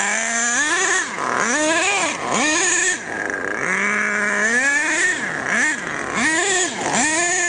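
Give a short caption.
HPI Savage RC monster truck's 3.5 cc two-stroke nitro engine revving up and falling back again and again as the truck is driven, its pitch rising and dropping in quick throttle bursts. The engine is set to run rich on the high-speed needle.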